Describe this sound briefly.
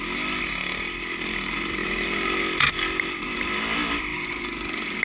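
Dirt bike engine running under load on a rough trail, its pitch rising and falling as the throttle opens and closes. Several sharp knocks stand out now and then.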